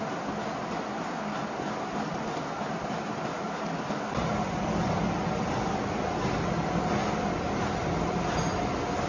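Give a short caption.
Machine-shop cutting noise: a gear-cutting machine's pinion-type cutter working the teeth of a steel helical gear under flowing cutting oil, a loud steady churning grind.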